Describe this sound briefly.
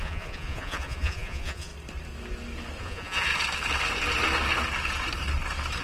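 CAT 320E excavator working a stone stockpile: four bursts of stone crunching and rattling as the bucket scoops and drops rock.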